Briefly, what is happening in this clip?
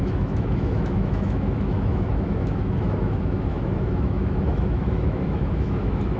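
Steady running noise of a train in motion, heard from inside the carriage: an even low rumble with a faint hum.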